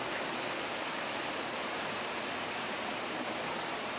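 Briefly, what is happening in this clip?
Water plunging and churning in a filtration unit's weir chamber in a water-treatment filter gallery, a steady, unbroken rush.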